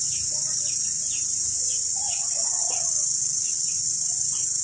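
Steady, high-pitched chorus of insects such as crickets, running on without a break.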